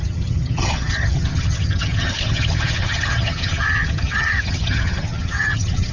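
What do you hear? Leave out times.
Crows cawing repeatedly in short calls over the steady splash of water gushing from an irrigation pipe into a pool.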